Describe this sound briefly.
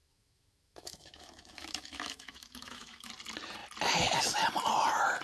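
Nitrogen-infused oat-milk espresso latte poured from a can into a thin plastic cup, the stream splashing and foaming up in the cup.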